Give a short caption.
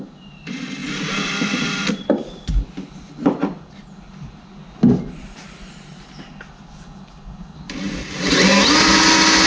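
Cordless drill drilling pilot holes.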